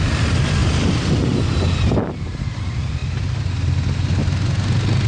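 Motorcycle engine running at a steady cruising speed, heard from the moving bike with wind rushing over the microphone. The wind hiss drops away suddenly a little over one and a half seconds in, leaving the steady engine drone.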